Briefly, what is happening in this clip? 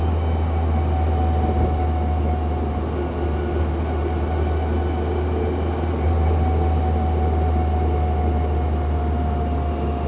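Car heard from inside the cabin while driving: a steady low engine drone with a distinct whine from the gearbox, a high tone that slides up and down in pitch with road speed.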